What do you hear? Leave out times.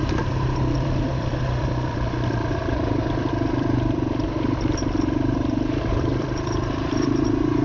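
2003 Yamaha XT225's air-cooled single-cylinder four-stroke engine running as the bike is ridden.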